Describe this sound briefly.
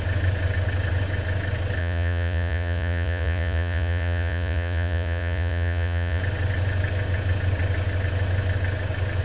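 A four-wheel-drive's engine idling steadily, heard from inside the stationary vehicle: a constant low rumble with a faint steady whine above it.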